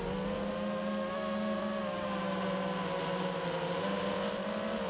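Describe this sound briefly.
FPV racing quadcopter's electric motors and propellers, heard from the onboard camera as a steady buzzing whine whose pitch rises and falls as the throttle changes.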